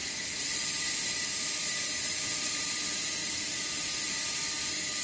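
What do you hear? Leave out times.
CNC router's spindle cutting through a panel as the gantry travels: a steady, high-pitched hiss and whine.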